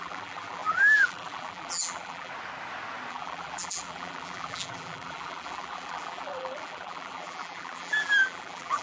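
Siberian husky puppies yipping in a few short, high, arched calls while they play, with some sharp clicks in between, over a steady background hiss.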